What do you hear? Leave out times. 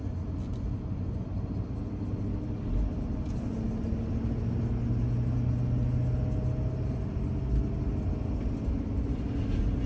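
Pickup truck towing a car-carrier trailer at highway speed: a steady engine drone and road rumble whose pitch shifts slightly as the speed changes.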